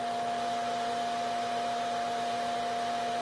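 Steady mid-pitched CW sidetone from an Icom IC-7300 transceiver, held while the rig is keyed into a Heathkit SB-200 linear amplifier so its tune and load controls can be peaked for maximum power out; the tone cuts off just before the end as the key is released. A steady low hum and hiss run beneath it.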